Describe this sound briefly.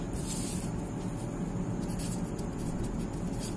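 Pen writing on a sheet of paper: faint, short scratching strokes as a word is handwritten.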